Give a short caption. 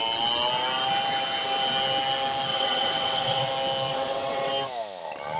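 Large two-stroke Stihl 070 chainsaw running at high revs while ripping lengthwise along a log.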